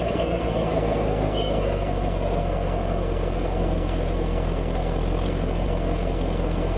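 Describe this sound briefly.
2018 Camaro SS 1LE's 6.2-litre V8 through its stock headers and NPP exhaust, idling steadily just after starting.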